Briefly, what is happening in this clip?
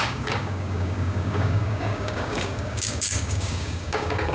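Hand ratchet clicking in short runs while the CVT cover case bolts are hand-tightened, with a low steady hum underneath.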